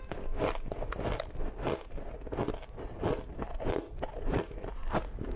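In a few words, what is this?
ice chewing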